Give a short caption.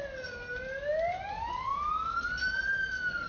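Emergency vehicle siren sounding a slow wail.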